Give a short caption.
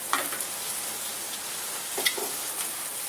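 Barbecue-sauced beef back ribs sizzling steadily as they are laid sauce-side down on a hot gas grill's grate, with sharp clicks of metal tongs against the grate and ribs now and then.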